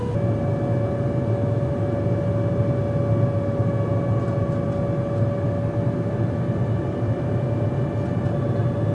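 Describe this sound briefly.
Jet aircraft in flight during aerial refuelling.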